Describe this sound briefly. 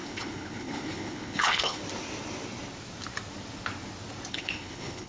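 A ladle scooping chicken soup from a pot and pouring it into a bowl: soft liquid splashes and dribbles with a few light clinks of the ladle.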